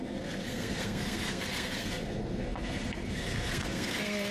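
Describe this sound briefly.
Plastic shopping bag crinkling and rustling as it is handled, with fabric rustling, in uneven swells.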